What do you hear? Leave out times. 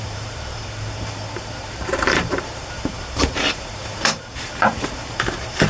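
Hands handling a cotton fabric strip against an old hardcover book cover on a cutting mat.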